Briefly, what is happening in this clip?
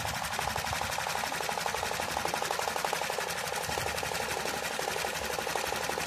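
Janome Secio 8200 sewing machine stitching a zigzag line for free-hand embroidery: rapid, even needle strokes over a steady motor whine.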